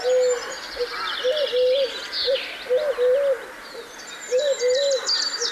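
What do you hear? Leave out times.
Woodland birdsong: several birds chirping and trilling in quick, high notes.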